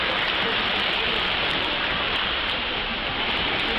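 Steady rushing and splashing of pool water churned up by dolphins swimming at speed, one of them pushing a trainer across the surface.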